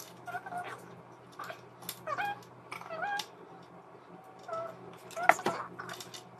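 Dog whining: a series of short, high-pitched whines that bend up and down in pitch. A sharp click about five and a half seconds in is the loudest sound.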